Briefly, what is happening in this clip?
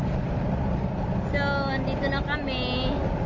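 Steady road and engine rumble inside a moving car's cabin, with a woman talking over it.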